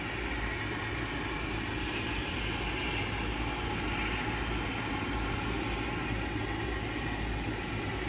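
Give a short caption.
French fries deep-frying in a large wok of hot oil, sizzling steadily, over a steady low engine-like rumble.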